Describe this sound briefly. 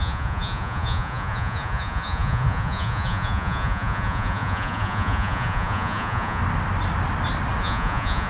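Tractor engine running steadily as a low rumble, with a small bird singing over it.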